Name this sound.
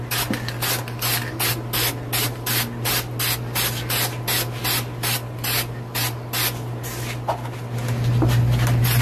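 spray paint can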